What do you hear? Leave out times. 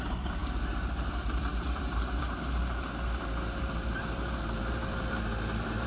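Heavy diesel engines of a small crawler bulldozer and dump trucks running steadily.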